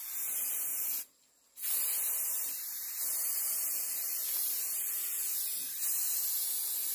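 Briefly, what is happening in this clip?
Aerosol spray-paint can hissing in long continuous bursts, with several short pauses where the nozzle is released.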